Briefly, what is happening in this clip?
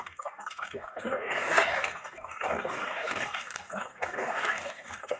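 Water sloshing and splashing against the hull of a small outrigger fishing boat at sea, in uneven swells and splashes.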